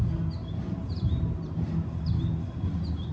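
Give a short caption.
Outdoor ambience: a steady low rumble.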